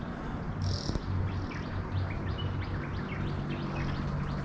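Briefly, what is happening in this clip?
Morning outdoor ambience: birds chirping in short quick notes.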